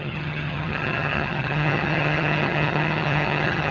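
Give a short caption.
Heavy diesel tipper truck engine idling steadily, heard from inside the cab.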